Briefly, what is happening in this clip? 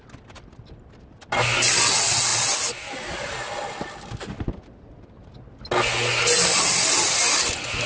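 Radial arm saw cutting an old pine board.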